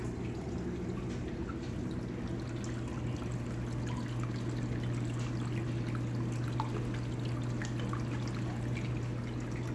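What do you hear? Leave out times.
Water trickling and splashing down a rock waterfall into a reef aquarium, with a few small drips, over a steady low hum.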